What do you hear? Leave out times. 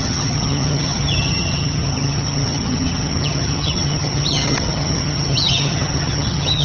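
Outdoor ambience: scattered short bird chirps and calls over a steady low rumble and a steady high-pitched whine.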